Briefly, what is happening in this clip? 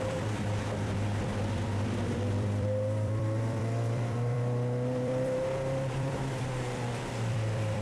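Dodge Neon race car's four-cylinder engine from inside the cabin, pulling hard through the gears. Its pitch climbs, drops at each upshift.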